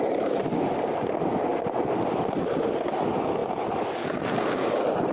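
Skateboard wheels rolling over street pavement: a steady rumble.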